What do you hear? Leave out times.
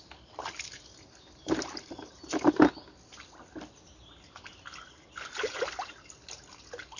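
Water splashing and dripping in short bursts, with light knocks and handling noises, as a freshly caught rudd is handled at a bucket and the water's edge.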